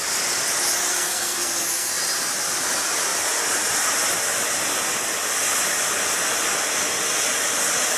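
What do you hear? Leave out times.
A pack of two-stroke racing karts running on a circuit, many engines buzzing together in a steady mass. Individual engine notes rise and fall as the karts accelerate and brake through the corners.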